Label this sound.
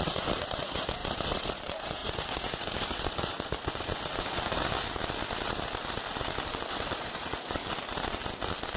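firework fountain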